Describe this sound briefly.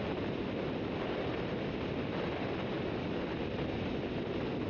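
Airborne XT Tundra ultralight trike in level flight: its engine and pusher propeller run steadily under heavy wind rush on a wing-mounted camera. It is an unchanging loud noise that does not rise or fall.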